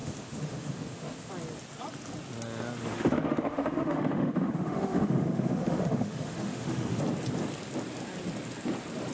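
Heavy rain falling on the sea, with a loud rumble of thunder that starts about three seconds in and dies away about three seconds later.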